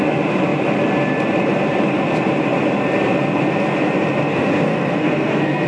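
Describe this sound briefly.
Steady cabin noise inside a Boeing 747-400 in flight: the rush of airflow and the drone of its four turbofan engines, even and unbroken, with a few faint steady tones in it.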